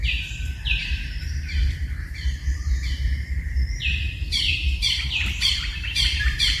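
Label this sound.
bird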